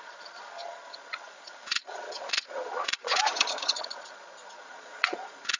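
Small metal half-hollow rivets clinking as they are handled and set into a plywood panel, with several sharp knocks scattered through; the last ones, near the end, are a mallet striking a rivet flaring tool.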